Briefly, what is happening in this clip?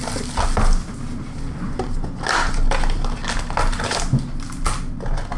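Hockey card pack wrappers being torn open and crinkled, with cards handled and tapped on the counter. There are scattered clicks and several longer bursts of crinkling.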